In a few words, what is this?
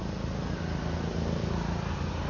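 vehicle engine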